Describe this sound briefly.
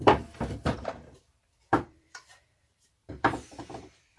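Wooden soap mold being taken apart from a loaf of cold process soap: a run of sharp wooden knocks and clatters in several short clusters.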